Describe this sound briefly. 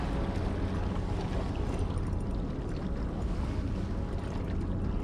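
Wind buffeting the microphone with sea washing against breakwater rocks: a steady rushing noise over a constant low rumble.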